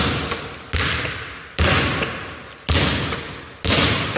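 A basketball bouncing five times, a little under once a second. Each bounce is a sharp thud followed by a long echoing tail.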